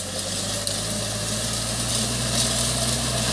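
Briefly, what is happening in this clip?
VST Branson compact tractor's diesel engine running steadily under load while its rotavator churns through dry stubble and soil.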